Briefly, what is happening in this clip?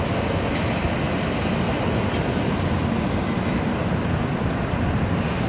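Steady road traffic noise with wind on the microphone.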